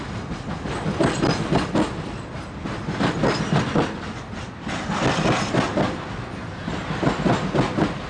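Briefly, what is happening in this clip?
A freight train passing close by: two Alco diesel locomotives running in multiple approach, and the sound builds to a loud pass. Tarp-covered pulp wagons follow, their wheels clattering rhythmically over the rail joints.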